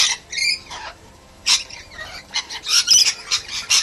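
A flock of rainbow lorikeets screeching and squawking as they feed together, harsh high calls coming in quick overlapping bursts, with a short lull about a second in.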